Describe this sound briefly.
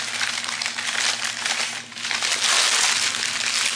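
Packing wrap crinkling and rustling in repeated waves as two candle holders are unwrapped and handled.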